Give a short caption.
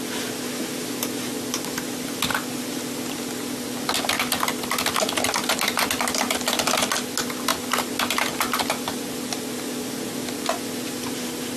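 Typing on a computer keyboard: three runs of rapid keystrokes with scattered single key clicks between them, over a faint steady low hum.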